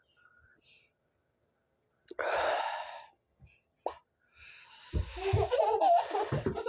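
A man blows out one long hissing breath, then huffs and pants with short voiced gasps in the second half, reacting to the burn of a super-hot Jolo chip.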